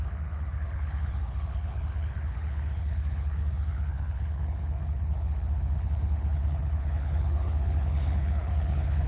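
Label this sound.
freight train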